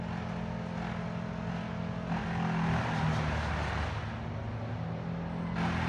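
An engine running steadily, with louder spells of rushing noise starting about two seconds in and again about five and a half seconds in.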